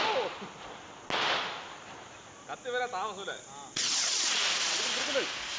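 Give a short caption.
Diwali sky rockets launching one after another, about a dozen in turn.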